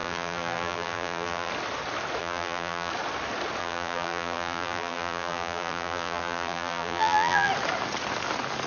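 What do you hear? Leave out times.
Steady rain with rushing muddy floodwater, an even hiss.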